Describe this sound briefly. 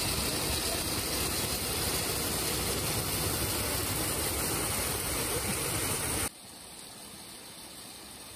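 Steady rush of waterfall water.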